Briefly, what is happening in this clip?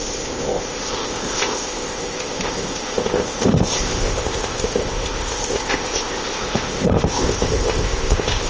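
Breaded king mackerel chunks going into hot oil in an electric deep fryer: the oil sizzles and bubbles steadily.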